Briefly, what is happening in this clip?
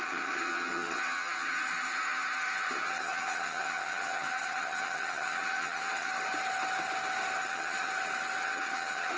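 Electric hand mixer running at a constant speed, its beaters whisking a liquid batter in a plastic jug: a steady motor whine over a whirring hiss.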